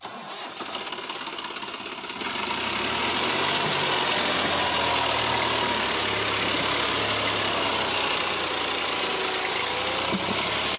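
TAFE tractor's diesel engine running as the tractor works in deep mud, starting suddenly and growing louder about two and a half seconds in. It cuts off abruptly near the end.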